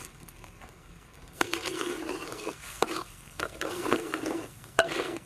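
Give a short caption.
Liquid sizzling loudly in a hot metal wok, starting and stopping abruptly.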